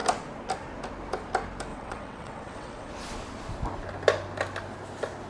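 Irregular clicks and knocks from the switches and controls of a National RQ-535 radio-cassette recorder as they are pressed, turned and handled, about a dozen in all. The set powers up but its speaker stays silent: no radio or tape sound comes out.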